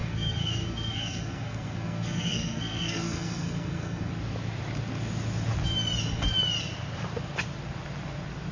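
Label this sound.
bird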